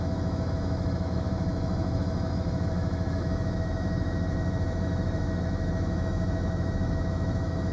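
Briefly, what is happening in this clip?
News helicopter's engine and rotor noise heard inside the cabin through the reporter's open microphone: a steady low drone with a constant whine over it.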